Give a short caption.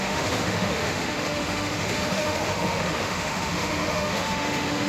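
Farm tractor's diesel engine running steadily under load, heard from the driver's seat as it pulls a ridger through potato rows.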